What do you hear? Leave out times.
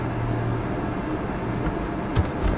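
Steady low background hum of room noise.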